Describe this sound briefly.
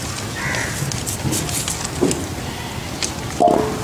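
Small red onions being peeled and trimmed against an upright boti blade: dry papery skins crackling with scattered light clicks.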